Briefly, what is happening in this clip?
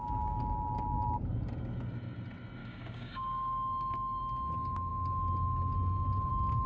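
A car radio plays the Emergency Alert System tones for a severe thunderstorm warning.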